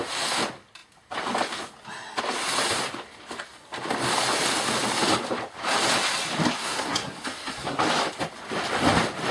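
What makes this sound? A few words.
fabric rustling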